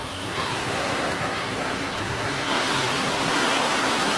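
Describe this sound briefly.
Small waves breaking and washing up a sandy beach.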